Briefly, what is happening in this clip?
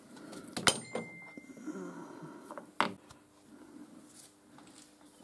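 Hand work on a small freshly milled steel block.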